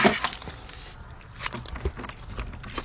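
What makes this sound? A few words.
crab net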